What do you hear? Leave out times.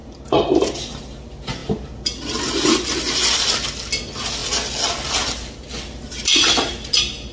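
A glass canister and its metal lid being handled on a countertop: a few sharp clinks and knocks.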